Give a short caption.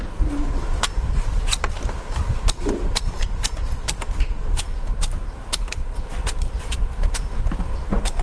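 Knife chopping coconuts.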